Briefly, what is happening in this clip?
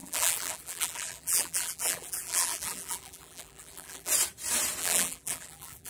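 Styrofoam sheet rubbing and scraping against the plywood floor and foam-lined sides of a wooden tub as it is bent and pressed into place by hand, in irregular strokes of varying loudness.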